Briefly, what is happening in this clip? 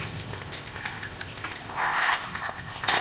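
Pit bull-type dogs chewing and gulping raw chicken from steel bowls: wet, smacking eating noises with a few sharp cracks and clicks scattered through.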